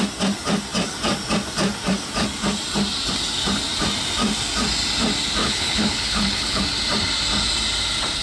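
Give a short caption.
SLM H 2/3 rack steam locomotive working hard uphill, pushing its carriage.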